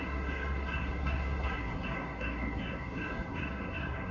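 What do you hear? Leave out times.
Freight cars rolling past close by with wheel clatter and rumble.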